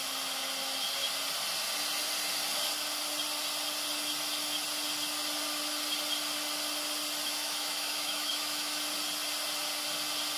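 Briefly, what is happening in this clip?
Unistar USM1325 CNC router spindle running steadily while its bit engraves letters into a wooden board: a steady motor whine over a hiss of cutting.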